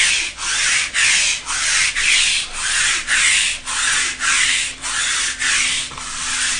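A handheld roller rolled back and forth over a cloth table cover in quick, even strokes about two a second, each stroke a dry rubbing scratch.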